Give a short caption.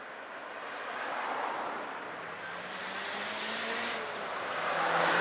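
Cars passing one after another, each swelling and fading with tyre and engine noise.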